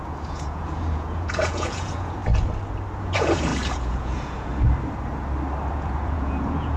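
A hooked fish splashing at the water's surface twice, about one and a half and three seconds in. Between the splashes come short dull thumps, the loudest about two seconds in.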